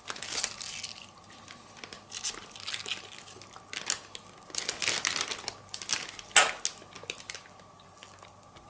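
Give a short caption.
Plastic freezer bag crinkling and rustling in irregular bursts as marinated steaks are put into it.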